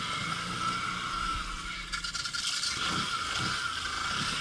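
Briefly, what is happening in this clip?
A Can-Am ATV's engine running steadily as the quad rides through shallow water, with splashing and some rattling and scraping over the trail.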